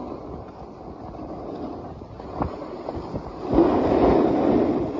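Wind rushing over the microphone while riding fast down a groomed slope, with edges scraping across the packed snow. The rush swells louder a little past halfway, just after a single knock.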